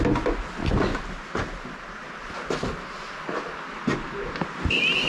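A few soft, scattered knocks with quiet in between, and a thin, high, steady tone that starts near the end.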